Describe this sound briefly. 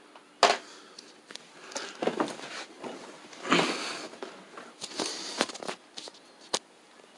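Handling noise from a handheld phone camera.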